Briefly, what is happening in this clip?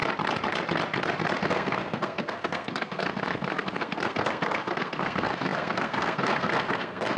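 Aerial fireworks display.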